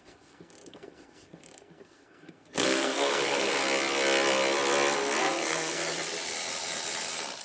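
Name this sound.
power ratchet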